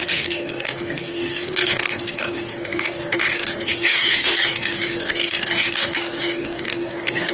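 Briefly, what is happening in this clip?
Light metallic clicks, ticks and scrapes of fence wire being handled and fastened under the terminal nuts of an electric fence charger, coming in irregular flurries. A faint steady hum runs underneath.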